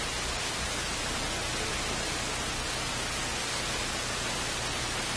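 Loud, steady static hiss with a low hum beneath it. It is electrical interference on the recording's audio, not a sound in the room.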